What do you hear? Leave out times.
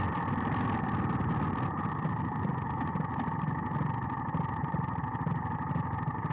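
Supermoto motorcycles running at road speed, heard on board, with steady wind rush over the engine note. The engine note shifts with the throttle.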